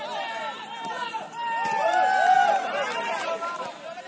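Several voices shouting and calling out at once on an outdoor football pitch during an attack on goal, swelling louder about two seconds in and easing off near the end.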